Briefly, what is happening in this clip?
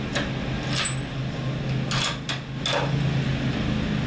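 A steady low mechanical drone.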